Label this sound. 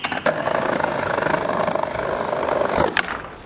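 skateboard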